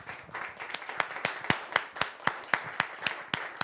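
Audience applauding, building up within the first half second, with one nearby person's claps standing out at about four a second.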